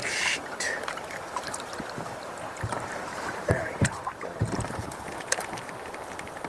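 Water lapping against a kayak hull, with a few knocks between about two and a half and four and a half seconds in.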